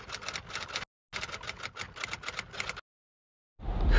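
Rapid, even clicking in two runs of about a second and a half each, with a short break between them, then silence for the last second. The clicks are typewriter-like.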